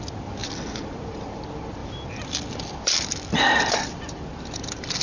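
Handling noise from a redfish in a landing net on a kayak: a sharp rustle or knock about three seconds in, then a longer rasping scrape just after, over low background.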